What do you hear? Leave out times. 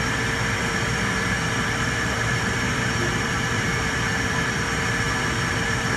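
Automated key-duplicating kiosk running with a steady whirring hum, a few fixed tones held throughout, as it cuts a copy of a key.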